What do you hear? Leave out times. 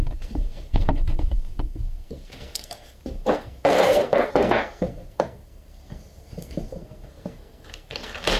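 Metal pipe fittings clinking and knocking on a wooden workbench as they are handled and sorted.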